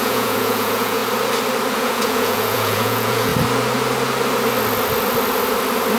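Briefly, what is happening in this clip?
A swarm of honeybees in flight buzzing as a dense, steady drone.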